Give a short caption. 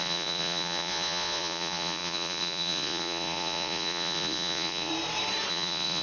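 Bagless upright vacuum cleaner switched on with a click.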